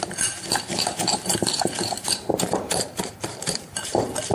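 Chopped pistachios being mixed by hand in a glass bowl: an irregular run of small clicks and rattles as the nut pieces knock against the glass, with a few sharper clicks about half a second in and near the end.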